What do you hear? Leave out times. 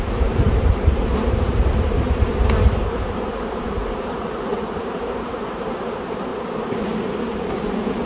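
Honeybee colony buzzing steadily from an opened hive, a constant hum of many wings.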